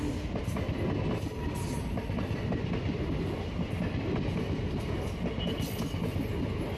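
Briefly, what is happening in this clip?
Passenger express train behind an electric locomotive.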